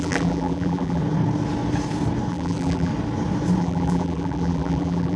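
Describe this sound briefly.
Steady room hum with a few faint clicks.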